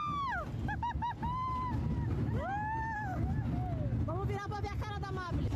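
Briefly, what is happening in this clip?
Riders on a small roller coaster shrieking and whooping again and again, each scream rising and falling in pitch.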